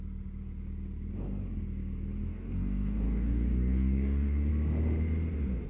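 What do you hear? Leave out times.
Suzuki B-King motorcycle's inline-four engine running under way, its pitch rising and falling as the throttle is opened and closed.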